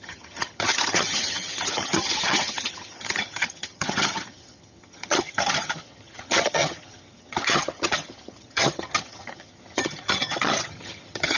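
Oil palm fronds being hacked and cut with a long-handled pole blade: irregular sharp chops and snaps, with the rustle and crackle of dry fronds between them.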